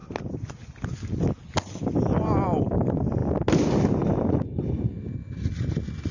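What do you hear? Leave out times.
A Komet Thunder firework tube going off: a long run of sharp bangs and crackles, with several whistling glides in pitch, as it fires shots that burst in the air.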